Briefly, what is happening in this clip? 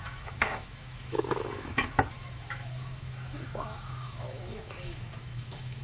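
A few sharp knocks of a kitchen knife against a cutting board while cutting soft steamed bread, over a steady low hum.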